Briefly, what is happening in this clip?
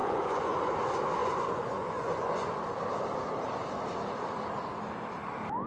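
Jet noise from a Boeing 737-800 on final approach with its landing gear down, growing steadily louder as it passes close, with a wavering, swooshing quality at its loudest.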